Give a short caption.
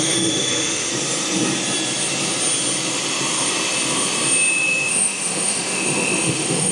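Airbus A320 air-conditioning pack running on APU bleed air, heard close up in the pack bay: a loud, steady rush of air with thin high whines over it. The ducts are pressurised for a leak check of the newly replaced bypass valve.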